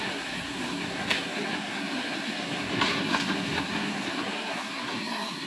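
Kobelco excavator's diesel engine running steadily under load while it works earth, with a few short knocks and clatter about one and a half and three seconds in.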